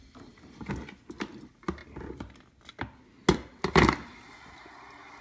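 Handling noise from working refrigerant charging hoses and a canned-air can in a plastic tub: scattered knocks and clicks, with two louder knocks about three and a half seconds in. A faint steady hiss follows.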